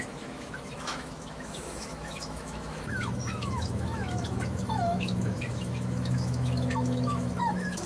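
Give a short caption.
Maltese puppies playing in a pen: scattered light clicks and taps.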